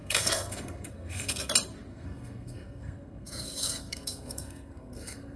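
Steel kitchen knives clinking and scraping against one another and the tile floor as they are handled and set down, in a few short clatters, the loudest about one and a half seconds in.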